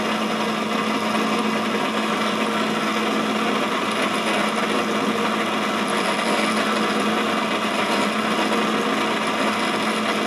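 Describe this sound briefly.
Quorn tool and cutter grinder running steadily, its cup wheel grinding the flute of a high-speed steel end mill being resharpened.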